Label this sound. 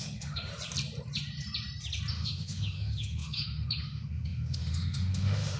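milk squirting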